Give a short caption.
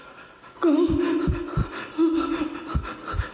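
A man gasping and breathing heavily.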